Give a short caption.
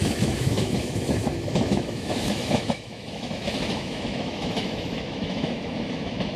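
Red Meitetsu commuter electric train pulling away from the platform and accelerating past, its traction motors whining up in pitch while the wheels clatter over rail joints.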